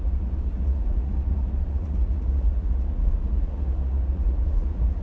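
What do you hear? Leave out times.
Car driving, heard from inside the cabin.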